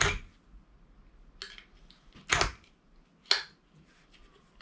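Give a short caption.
Screwdriver scraping and clicking against a microwave oven transformer's coil and steel core, prying at the coil's wrapping to see whether the winding is copper or aluminium.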